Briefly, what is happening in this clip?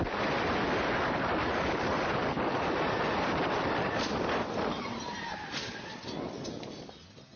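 Wind buffeting the microphone over the road and engine noise of a moving car, loud and steady.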